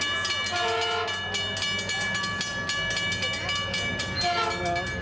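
Grade-crossing bell ringing at about four strikes a second as a Metrolink diesel train approaches, with two short chord blasts of the locomotive's horn, about a second in and again near the end. Under them the locomotive's low rumble grows louder.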